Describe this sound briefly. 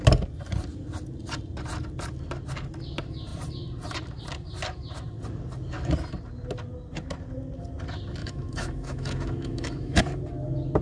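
Hard plastic parts of a toy remote-control excavator's track undercarriage and turntable being handled: irregular clicks, knocks and rubbing.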